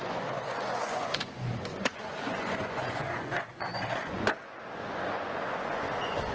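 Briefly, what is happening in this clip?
Skateboard wheels rolling steadily over a wooden skatepark surface, with sharp board clacks from tricks.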